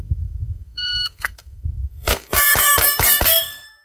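Shot-timer start beep. About a second later, a Smith & Wesson M&P 2.0 Metal pistol fires a rapid string of five shots, roughly a quarter second apart. Steel targets ring with each hit and the ringing dies away after the last shot.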